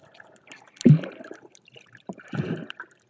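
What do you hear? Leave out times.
Underwater audio from a snorkeler's camera: muffled water sloshing and gurgling in irregular low surges, over a faint steady hiss with scattered small crackles.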